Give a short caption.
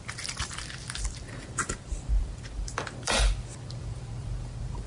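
Hands squeezing and stretching gold glitter slime and handling its plastic container.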